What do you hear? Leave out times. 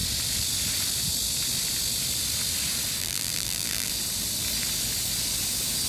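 A chorus of summer cicadas buzzing in a loud, steady, high-pitched shrill.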